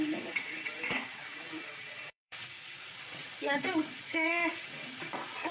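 Vegetables stir-frying in a wok: a steady sizzle with a spatula stirring through them, and one sharp tap of the spatula against the pan about half a second in. The sound cuts out for a moment near the middle, then the sizzle carries on under a voice.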